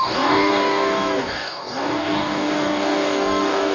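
Kawasaki HPW 220 electric pressure washer's motor and pump running with a steady hum, its pitch dipping twice, at the start and a little before halfway, then recovering. The pump draws from a bucket through a thin intake hose, which the owner finds too narrow for how hard the pump sucks.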